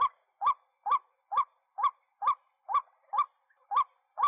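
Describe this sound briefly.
White-breasted waterhen calling.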